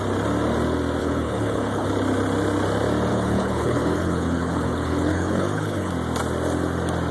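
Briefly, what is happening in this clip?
Polaris ATV engine running while riding, its pitch rising and falling with the throttle.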